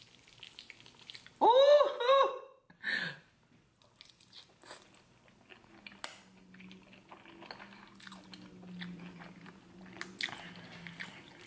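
Close-up mouth sounds of a man eating creamy fettuccine alfredo: soft wet chewing with scattered small clicks. About one and a half seconds in there is a loud, brief pitched vocal sound, and a low steady closed-mouth hum runs under the chewing in the later part.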